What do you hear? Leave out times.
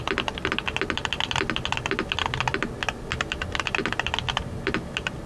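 Steady fast typing on a mechanical keyboard with hand-lubed Duhuk Lumia Matcha V4 Pro linear switches on 62.5 g springs: a dense run of deep, thocky keystrokes, broken by a few short pauses.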